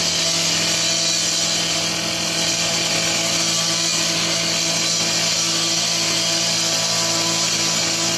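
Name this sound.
cut-off saw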